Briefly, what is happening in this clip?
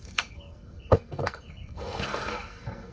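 Small birds chirping in repeated short phrases over a steady low outdoor rumble.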